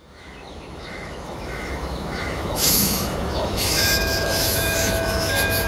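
Outdoor ambience fades in with crows cawing a few times, then white chalk scraping against a rough plastered wall in several scratchy strokes, the first about two and a half seconds in.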